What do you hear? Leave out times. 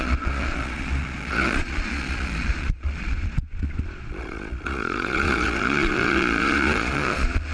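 Yamaha motocross bike's engine being ridden hard, revving up and falling back again and again, with steady wind buffeting on a helmet-mounted microphone and frequent brief knocks.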